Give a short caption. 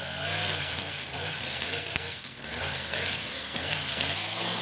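Backpack brush cutter's two-stroke engine running under load.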